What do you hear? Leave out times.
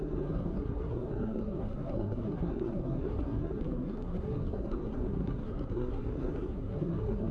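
Weight-shift microlight trike's engine and propeller running steadily in flight at constant power, a loud, even drone with no change in pitch.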